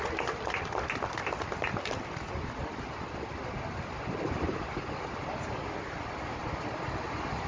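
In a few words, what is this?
applause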